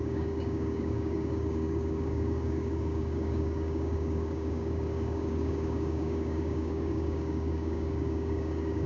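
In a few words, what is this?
airliner cabin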